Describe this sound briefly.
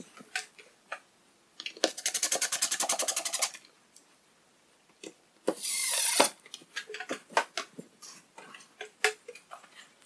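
Scattered clicks, knocks and plastic rattles of the mini cyclone and its hoses being handled and fitted to the wall.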